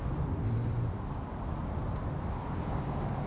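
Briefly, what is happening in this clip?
City street traffic: a steady low rumble of passing and idling vehicles, with a faint engine hum that swells and fades.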